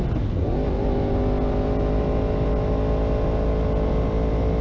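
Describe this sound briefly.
Yamaha R1's inline-four engine, fitted with a Graves aftermarket exhaust, running at a steady cruise, heard from on the bike over heavy wind rumble on the microphone.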